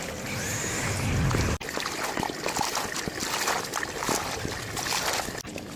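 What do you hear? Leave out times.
Cloth face masks being hand-washed in a plastic basin of detergent water: water sloshing and splashing with small trickles as hands rub and squeeze the fabric.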